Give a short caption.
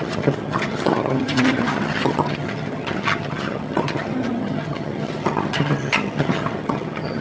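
Tennis rally on a clay court.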